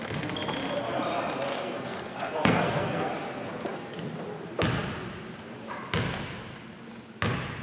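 Basketball bounced on a hardwood gym floor by the shooter at the free-throw line: four separate bounces a second or two apart, each ringing in the hall, over spectators' chatter.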